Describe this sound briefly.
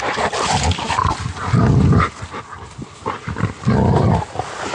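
Two Rottweilers panting while chewing and tugging at a dry birch branch, with dense crackling of wood and rustling of grass.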